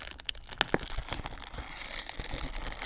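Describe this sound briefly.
Close-miked ASMR trigger sounds: dense, irregular crackling and scratching right at the microphone, with a few brief pauses.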